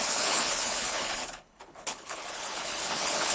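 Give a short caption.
Carriage of a punchcard knitting machine pushed back and forth across the needle bed, knitting rows.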